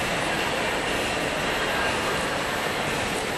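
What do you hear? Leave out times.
A steady, even rush of indoor background noise with a murmur of distant voices.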